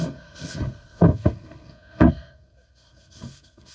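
A wooden keepsake box being handled and set down, knocking on a hard surface: two knocks close together about a second in, then a louder single knock about a second later, with softer handling rustles between.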